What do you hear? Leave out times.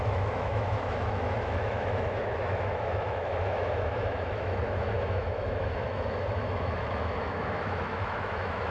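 Airbus A330's twin jet engines spooling up to takeoff thrust.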